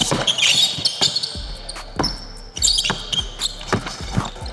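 A basketball dribbled hard on a hardwood court in an irregular rhythm during a drive to the basket, with short high sneaker squeaks on the floor between the bounces.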